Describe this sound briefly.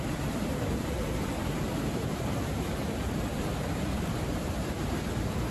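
Indoor artificial rock waterfall pouring into a pool: a steady rush of falling and splashing water.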